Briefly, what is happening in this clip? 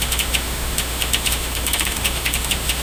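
Typing on a computer keyboard: quick, irregular keystrokes with short pauses between runs, over a faint steady low hum.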